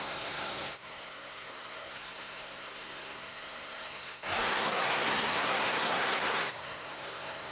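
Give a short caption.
Waterfall splashing into a rock pool: a steady rush of falling water.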